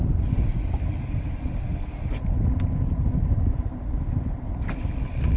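Wind buffeting the microphone of a camera on a moving mountain bike, a heavy uneven rumble. Two stretches of brighter road hiss come about half a second in and again near the end, likely from traffic on the road.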